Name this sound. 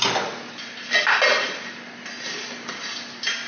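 refrigerator dispenser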